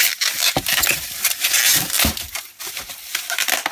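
Plastic bubble wrap crinkling and crackling in quick, irregular rustles as hands pick at it and pull it open.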